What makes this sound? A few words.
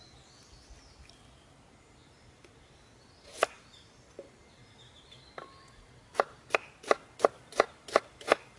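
knife chopping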